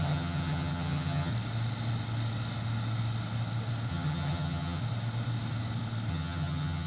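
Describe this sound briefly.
John Deere 955 combine harvester running steadily as it cuts wheat.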